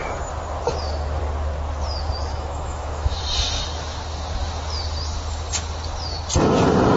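Screw-on gas canister camping stove being lit: a click about five and a half seconds in, a second click a moment later, and then the burner catches and runs with a steady hiss. Faint bird chirps are heard before it lights.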